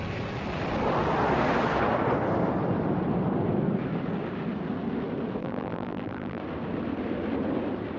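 Jet aircraft engine roar, swelling about half a second in and then carrying on as a steady rumble that slowly fades.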